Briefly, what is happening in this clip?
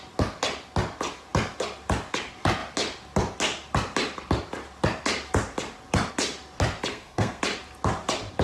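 A football being juggled.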